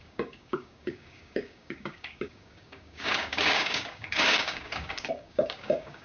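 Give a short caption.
Irregular small clicks and taps of plastic camera and tripod parts being handled and fitted together.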